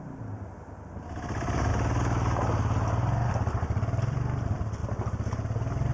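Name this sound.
motorcycle engine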